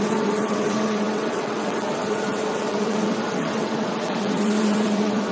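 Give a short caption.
Brickworks clay preparation machinery running: electric motors, belt conveyors and a clay mixer giving a steady, loud mechanical noise with a constant hum.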